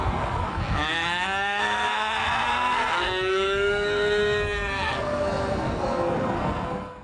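Young black calves bawling: two long moos, one after the other, the second a little higher in pitch, over steady wind noise on the microphone.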